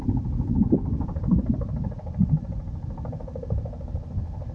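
Wind buffeting the microphone in uneven low gusts, over a faint steady drone of a distant engine.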